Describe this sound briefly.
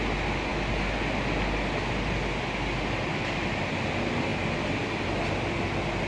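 Steady, even rushing noise of a large crowded hall, with no distinct sound standing out.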